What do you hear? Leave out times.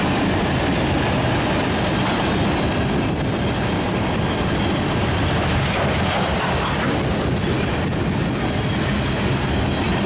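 Freight cars of a long mixed train passing close by: a loud, steady rolling noise of steel wheels on the rails, with the clatter of the wheels over the track.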